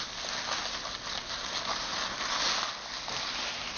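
Paper exam gown rustling and crinkling steadily under hands moving over the chest.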